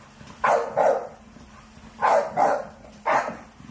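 American bully dog barking: five short barks in quick pairs, two, then two, then a single bark near the end.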